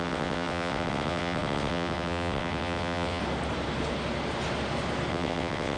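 Steady low rumble with a constant hiss; the level does not change.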